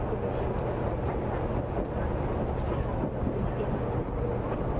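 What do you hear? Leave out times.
Interior running noise of a Seibu 2000 series electric train: a steady rumble of wheels on rail with a faint steady hum, as it runs into its terminal station.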